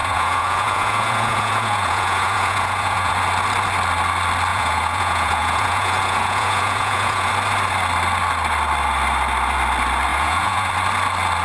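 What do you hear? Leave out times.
Dirt bike engine running under way, heard close up from a low mount near the chain, with its note shifting a few times as the rider works the throttle. Wind and chain noise make a loud, steady rush over it.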